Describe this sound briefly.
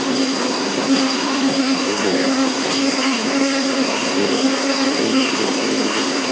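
Automatic surface grinder running: a steady motor hum and high whine from the spindle, with the abrasive wheel grinding a metal block flooded with coolant.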